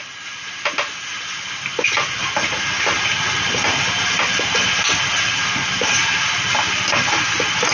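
Raw potato slices being mixed by hand with masala in a perforated stainless-steel bowl: faint, irregular clicks and taps as the slices knock against each other and the metal, a few of them louder.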